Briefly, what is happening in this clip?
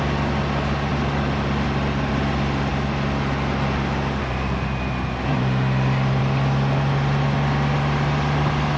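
Triumph Rocket 3 motorcycle's three-cylinder engine running steadily under way, heard from the rider's seat with wind rush.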